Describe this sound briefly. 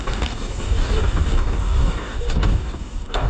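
Mountain bike riding down a dirt downhill trail: tyres rolling and the bike rattling and clicking over bumps, over a steady low rumble.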